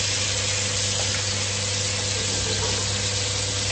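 Fish frying in oil in a pan, a steady sizzle, over a low steady hum.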